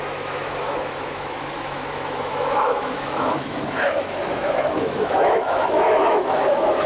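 High-pressure car-wash spray drumming on the body of a Zastava 101, heard from inside the cabin: a loud steady hiss that swells and eases as the jet moves over the car, with a faint low hum underneath.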